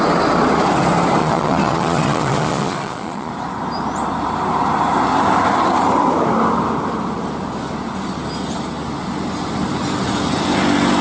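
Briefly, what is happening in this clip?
Heavy diesel container trucks passing close by one after another, engines running and tyres rolling on the road. Each grows louder and fades as it goes by.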